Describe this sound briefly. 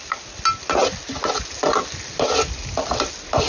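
Chopped green chilies frying and sizzling in oil in a metal wok. A metal spatula stirs and scrapes the pan.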